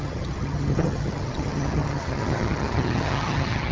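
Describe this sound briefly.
Steady wind noise rumbling on a moving camera's microphone during the ride, with no voices.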